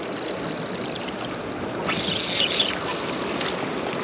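Steady wind and water noise at the water's edge, with a short scratchy, higher-pitched sound about two seconds in.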